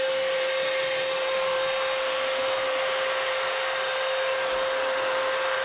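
Vo.Temm 4-in-1 vacuum cleaner running steadily on a car seat, its motor giving a constant high whine over the hiss of air rushing through the extension tube.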